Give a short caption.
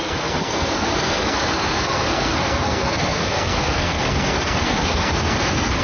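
Floodwater rushing along a street.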